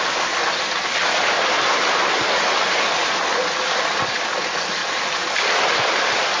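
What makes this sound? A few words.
running water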